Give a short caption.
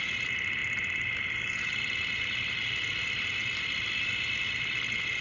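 Film projector running, a steady mechanical clatter without a break.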